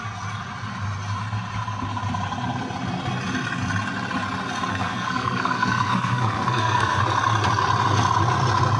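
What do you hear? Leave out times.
Model Class 37 diesel locomotive's factory-fitted DCC sound decoder playing a steady diesel engine sound through its small speaker as the model runs. It grows louder as the locomotive comes close.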